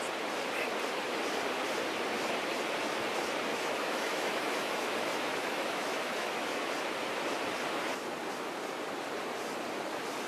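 Strong wind blowing through bare woodland trees: a steady rushing noise that drops slightly about seven and a half seconds in.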